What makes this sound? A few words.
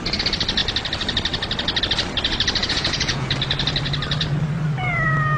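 insects, cat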